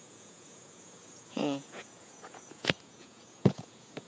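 Insects chirping with a steady high drone. About one and a half seconds in there is one short low vocal sound, and two sharp knocks come about three and three and a half seconds in; the knocks are the loudest sounds.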